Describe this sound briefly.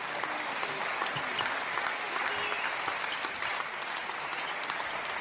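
Spectators clapping in a reverberant sports hall as applause for a point just won, with a steady dense patter of claps.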